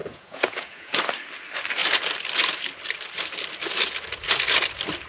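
Irregular rustling and crinkling of gear being handled, with small scattered knocks.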